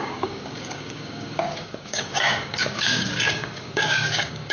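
A steel spoon scrapes and knocks against a mixer jar and a metal bowl while thick rice-and-coconut batter is emptied out. After a quiet first second or so comes an irregular run of clinks and scrapes.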